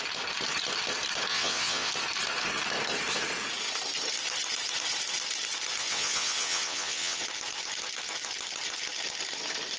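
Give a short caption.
Light clinks and knocks of steel tools being handled.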